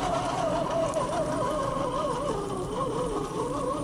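Boomracing Defender 110 RC crawler's electric motor and gearbox whining faintly as it climbs, the pitch wavering up and down with the throttle.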